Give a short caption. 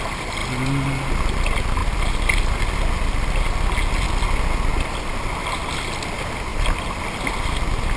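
Sea kayak being paddled: steady wash and splashing of seawater along the hull, over a steady low rumble.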